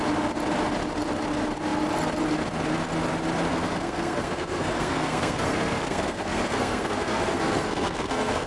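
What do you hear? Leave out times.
Cabin sound of a 1979 Porsche 930 Turbo at track speed: its turbocharged air-cooled flat-six running under heavy road and wind noise.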